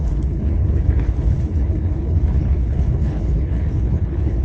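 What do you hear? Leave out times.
Airliner cabin noise as the plane rolls along the runway after landing: a loud, steady low rumble of the engines and the wheels on the runway, heard from inside the cabin.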